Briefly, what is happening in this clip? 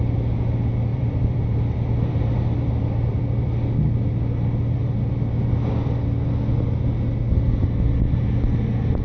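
Vacuum truck running, its large suction hose drawing water and debris out of a CDS stormwater separator vault, with a steady low drone.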